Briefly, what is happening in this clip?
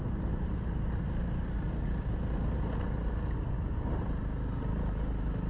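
Single-cylinder dual-sport motorcycle running under way, its revs rising and falling, over a steady rushing noise.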